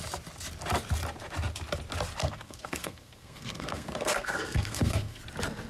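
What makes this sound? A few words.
card pack wrapper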